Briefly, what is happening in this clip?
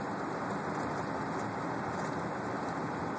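Steady engine and road noise inside the cabin of a moving transit bus.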